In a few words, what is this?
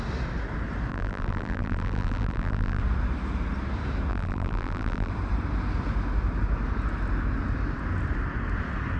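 background noise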